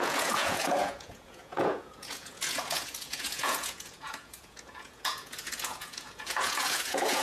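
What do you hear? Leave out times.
Unboxing handling noise: a cardboard box of an LED downlight is opened.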